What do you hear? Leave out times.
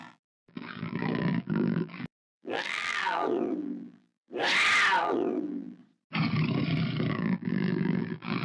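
Jaguar roaring and growling in a string of abruptly cut clips.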